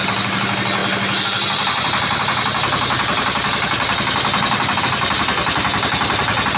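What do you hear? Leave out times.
Engine-driven mobile sawmill circular saw ripping a thick mahogany block into boards.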